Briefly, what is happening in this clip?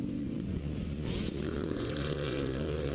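Motocross bike engine revving up and down again and again as it is ridden hard around a dirt track.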